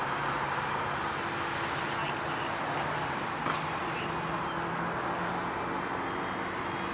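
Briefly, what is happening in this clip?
Electric motor and propeller of a Durafly T-28 V2 radio-control plane whining in flight, the pitch wavering slowly up and down as it flies around.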